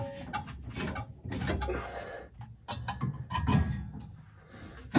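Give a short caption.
A mini tubing cutter turned around copper pipe, making an intermittent scraping with small clicks and knocks of metal on metal as the pipe and fittings are handled.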